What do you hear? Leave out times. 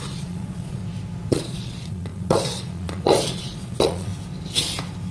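Wooden spatula knocking and scraping against a metal pan as stir-fried vegetables are pushed out into a bowl: about eight sharp, irregularly spaced knocks over a steady low hum.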